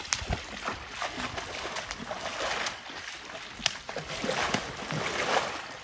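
Horse's hooves splashing in shallow lake water as it steps and paws, in uneven bouts that swell twice and then fade out near the end.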